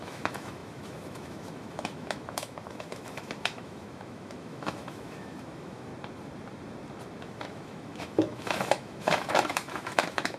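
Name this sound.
packaging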